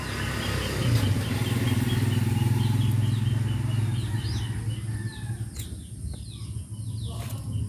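Birds chirping outdoors: a fast run of evenly repeated short notes for the first few seconds, then scattered short down-slurred chirps. Under them runs a steady low engine-like hum that swells in the first seconds and eases off past the middle.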